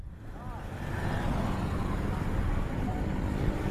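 Sport motorcycle's engine running while riding, with wind noise, as a low steady rumble that grows louder over the first second.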